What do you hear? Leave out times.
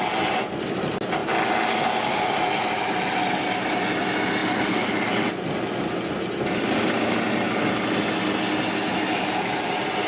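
A woodturning gouge cutting a spinning wood blank on a lathe, roughing a square blank round, with a rasping scrape.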